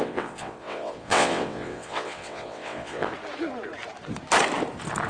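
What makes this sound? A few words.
gunshot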